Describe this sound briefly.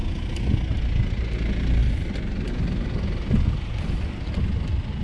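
Low, fluctuating rumble of a moving vehicle mixed with wind buffeting on the microphone.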